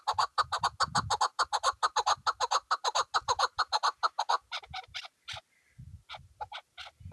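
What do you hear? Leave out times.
Caged chukar partridge calling.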